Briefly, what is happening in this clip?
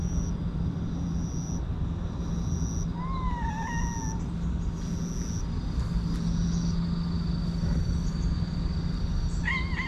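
Cats meowing.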